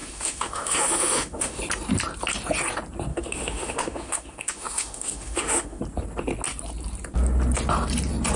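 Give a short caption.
Close-miked eating sounds: fried eggs bitten and chewed, with many short mouth clicks and smacks throughout.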